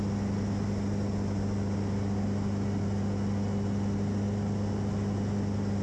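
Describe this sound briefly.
Pitts S-1C biplane's piston engine and propeller running at steady high power, heard from inside the cockpit as an unbroken, constant-pitch drone.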